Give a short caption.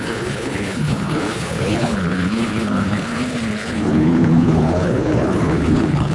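Motocross bikes' engines revving up and down as they race, several at once, the pitch rising and falling with each throttle change.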